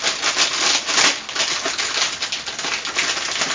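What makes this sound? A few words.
plastic bag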